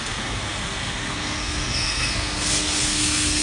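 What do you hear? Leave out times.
Steady machine hum in a woodworking workshop, with scattered knocks and clicks as a laminate sheet and the hinged frame of a vacuum membrane press are handled.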